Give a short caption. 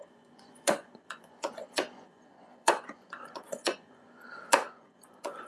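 Hand work on a motorcycle's rear brake while it is bled.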